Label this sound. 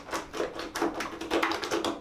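slime slapping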